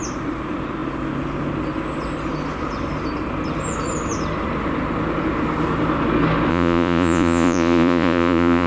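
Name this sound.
steam locomotive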